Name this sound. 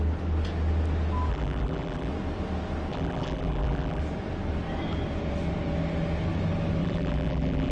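ATM booth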